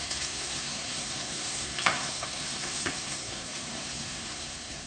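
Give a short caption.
Banana fritters sizzling in hot oil in a nonstick frying pan, a steady hiss with scattered light clicks of metal tongs against the pan as the fritters are turned.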